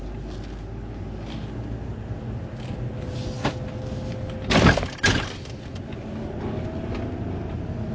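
Audi A3 3.2's VR6 engine and the road rumbling steadily inside the cabin while it is driven slowly, with a faint whine that rises a little. About four and a half seconds in come two loud knocks, half a second apart.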